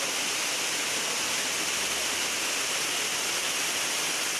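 Loud, steady rush of fast-flowing floodwater surging through the street, an even hiss with no let-up.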